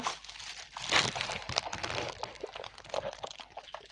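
Irregular crinkling and rustling from hands handling something on the table, continuing for about three seconds after a brief word at the start.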